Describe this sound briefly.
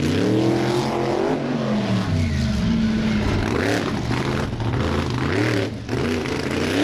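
Monster truck engine revving hard and falling back over and over as the truck drives and turns on dirt, its pitch climbing and dropping many times.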